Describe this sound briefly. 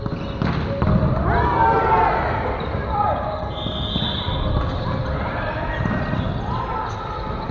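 Gymnasium ambience during a volleyball game: players' voices and calls echoing in the hall, with thuds of a ball on the wooden floor.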